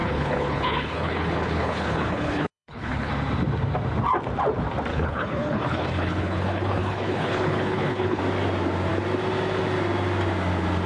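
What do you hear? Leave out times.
Liebherr L566 wheel loader's diesel engine working under load, its pitch rising and falling as the bucket lifts and tips soil into a dump truck.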